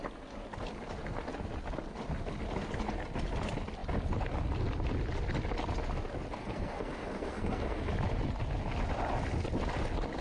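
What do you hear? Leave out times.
Wind buffeting the microphone of a camera on a mountain bike riding a rough trail, with constant rumble and scattered knocks and rattles from the bike and tyres on the rocky ground.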